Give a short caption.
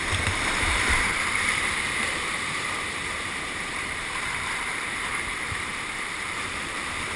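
Steady rushing of flowing whitewater, swelling and easing a little.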